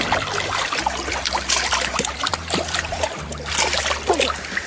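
Lake water trickling and lightly splashing around a person wading through shallow water, with scattered small drips and splashes over a low steady hum.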